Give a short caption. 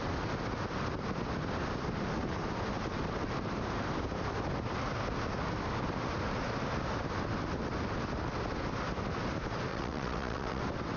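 Steady road noise of a car driving at highway speed: tyre and wind noise, unchanging throughout.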